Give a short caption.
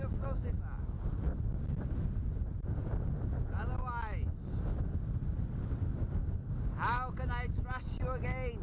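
Strong wind buffeting the microphone, a loud, continuous low rumble with no let-up.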